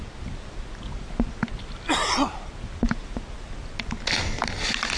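Lake water lapping and sloshing against a waterproof camera held at the surface: scattered small clicks and knocks, a brief rush of water about two seconds in, and a denser spell of splashing from about four seconds on.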